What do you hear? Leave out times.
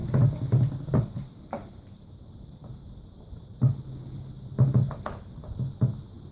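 Hollow plastic knocks and rattles from a cat pawing at a ring-shaped plastic tube toy, with a ball rolling and clattering inside the track. The knocks come in quick runs.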